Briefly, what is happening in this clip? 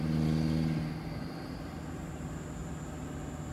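A motor vehicle's engine running steadily while driving.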